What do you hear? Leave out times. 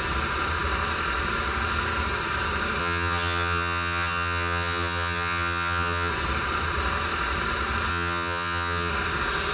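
Night-time insect ambience.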